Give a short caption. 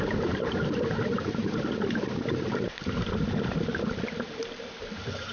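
Scuba diver breathing through a regulator underwater.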